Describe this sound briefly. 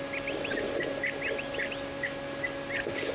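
Young coturnix quail chicks cheeping softly.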